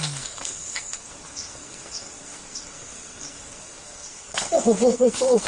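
Outdoor insect ambience: a steady high buzz fades out about half a second in, followed by five short, high, falling chirps about half a second apart. Near the end a person's voice breaks in with a quick run of repeated syllables.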